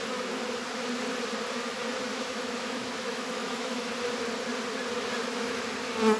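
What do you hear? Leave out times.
Steady hum of many honey bees in flight around an opened hive.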